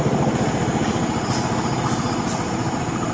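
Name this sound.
engine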